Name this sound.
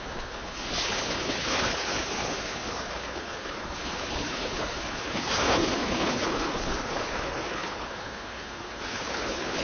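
waves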